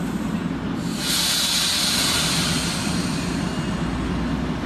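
NJ Transit Comet passenger cars rolling past with a low rumble. About a second in comes a sudden loud hiss of released air from the train, which fades over the next couple of seconds.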